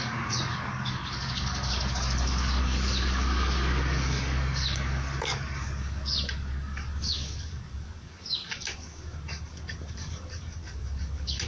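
Small birds chirping repeatedly in short, falling notes over a low rumble that fades about two-thirds of the way in. A few sharp metallic clicks stand out, the loudest about halfway through and another near the end, as a T-handle spark plug wrench is worked on a brush cutter's two-stroke engine.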